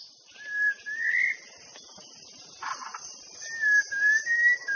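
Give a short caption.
White-rumped shama singing.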